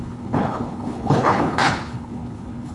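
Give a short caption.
Cardboard box being handled and set down on a table.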